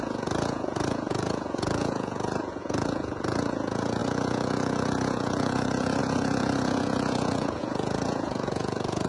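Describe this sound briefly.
Small engine of a custom mini bike with a belt torque converter, running hard under load as it climbs a steep trail, its note rising and dipping a little with the throttle, over a steady rattle of bumps and buffeting.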